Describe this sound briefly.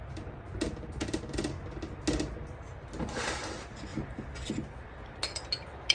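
Hands patting and pressing pizza dough out on a floured metal table, a run of soft taps and thumps.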